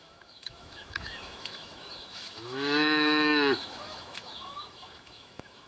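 A cow moos once, a steady call about a second long near the middle, with a few faint clicks around it.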